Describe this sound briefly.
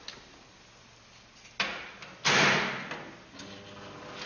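Microwave oven door being worked: a couple of sharp clicks.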